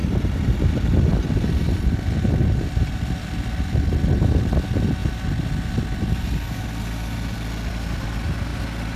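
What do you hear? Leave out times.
Kubota mini excavator's diesel engine running steadily.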